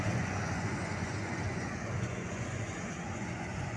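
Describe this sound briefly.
Combine harvester's engine and threshing machinery running steadily as it cuts wheat.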